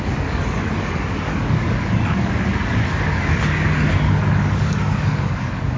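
A motor vehicle engine running with a steady low rumble, a little louder around the middle.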